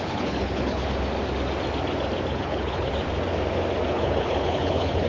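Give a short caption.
Red semi-truck (tractor-trailer) passing on a road.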